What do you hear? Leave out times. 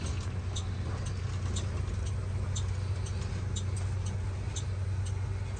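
An airport apron bus's engine and road noise heard from inside the cabin as it drives: a steady low drone.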